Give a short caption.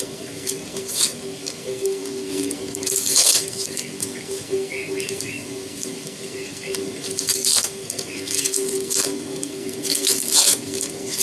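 An onion being peeled by hand with a small knife: scattered dry crackles, tears and scrapes of its papery skin, over a steady low hum.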